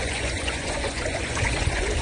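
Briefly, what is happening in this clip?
Steady rush of flowing water, with a low rumble underneath.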